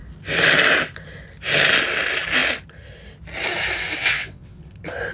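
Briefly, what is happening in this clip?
A woman's sneezing fit from a cold: a dozen or more sneezes in quick succession.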